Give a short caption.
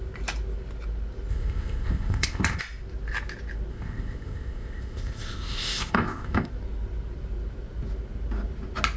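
Hard plastic parts of a small transforming capsule toy clicking and snapping as its legs and head are folded and turned.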